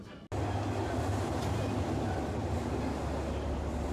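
Steady rumble of a moving train, heard from inside the carriage, starting abruptly about half a second in.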